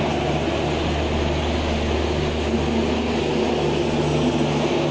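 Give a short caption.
Electric MEMU train running at speed, heard from on board: a steady rumble of wheels on the track with a low electrical hum.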